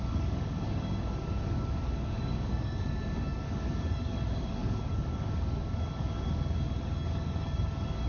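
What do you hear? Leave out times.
Tour helicopter's turbine engine and rotor heard from inside the cabin.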